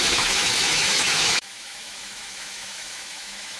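Prawns frying in hot oil in an iron kadai, a steady loud sizzle. About one and a half seconds in it drops abruptly to a faint steady hiss.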